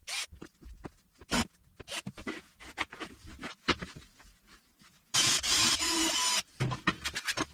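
Pieces of pine wood being handled and set down on a workbench: scattered light knocks and clicks, with a noisier stretch lasting about a second just past the middle.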